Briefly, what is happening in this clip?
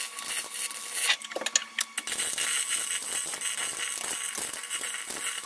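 Wire-feed welder's arc crackling steadily while welding steel repair pieces into a rusted car floor.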